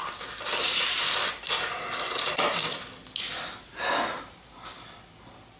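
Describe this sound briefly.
Scattered light metallic clicks and scrapes from hands working the parts of a rust-seized SR Suntour T890 suspension fork, pushing its internal spring stacks up through the crown.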